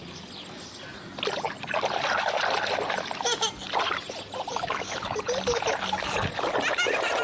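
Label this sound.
water splashing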